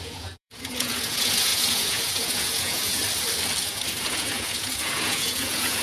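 Puffed rice poured from a plastic bag into a large aluminium pot: a steady rustling hiss of many light grains pattering down, with the bag crinkling. The sound cuts out for a moment just under half a second in, then runs on steadily.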